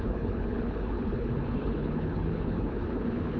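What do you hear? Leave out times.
Steady road and engine noise inside a car cruising at highway speed: an even low rumble with a faint engine hum.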